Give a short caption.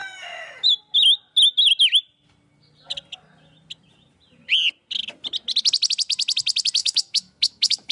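Silver-eared mesia (pancawarna) calling and singing in repeated bursts: short quick phrases and rapid high trills.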